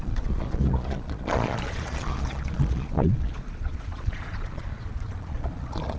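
Wind buffeting the action camera's microphone as a steady low rumble, with water lapping against the kayak's hull in a few brief swishes, the clearest about one and a half seconds in and again about a second and a half later.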